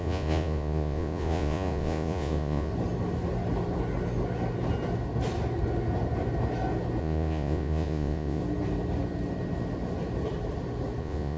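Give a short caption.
Electric commuter train of the Nagareyama Line running along the track, heard from inside the carriage: a steady low rumble and hum of wheels and motors.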